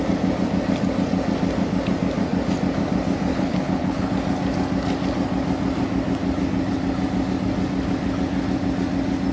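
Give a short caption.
Class M10A diesel locomotive's engine idling steadily: an even, low hum with a fast pulsing beat.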